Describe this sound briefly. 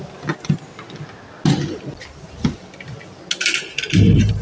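Irregular plastic knocks, clicks and scrapes as a twin switched socket faceplate is handled and pressed onto a plastic surface-mount back box, a screwdriver knocking against it now and then.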